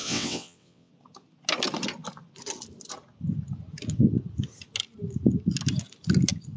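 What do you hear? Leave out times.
Handling noise from fishing rods and tackle being pulled out of a car.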